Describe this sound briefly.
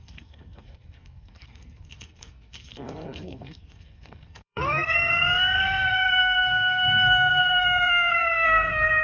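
A cat yowling into a microphone.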